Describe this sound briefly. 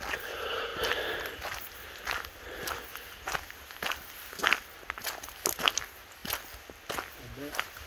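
Footsteps on a dirt-and-gravel forest track: an irregular series of short, crunching steps as someone walks along.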